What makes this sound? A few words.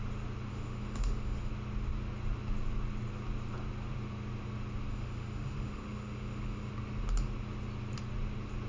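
computer clicking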